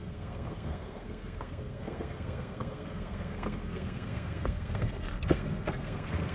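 Jet ski engine running steadily with a low hum, with wind buffeting the microphone.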